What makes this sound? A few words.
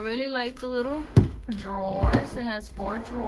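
child babbling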